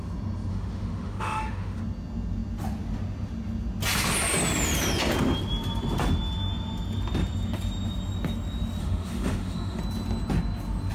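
Light-rail tram standing at a stop with a steady low hum, a short beep about a second in, then a loud hiss with a falling whistle lasting about a second and a half as the doors open. Afterward a thin faint tone and a few light clicks.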